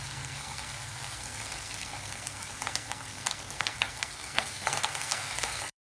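Oil sizzling in a kadai as a tempering of dals, green chilli and ginger fries. About halfway in, sharp crackles and ladle clicks join as curry leaves go into the hot oil and are stirred. The sound cuts off abruptly just before the end.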